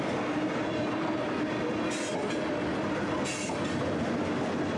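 Grain train's cars rolling past, a steady loud clatter of wheels on rail, with two brief high-pitched hisses from the wheels about two seconds and three and a half seconds in.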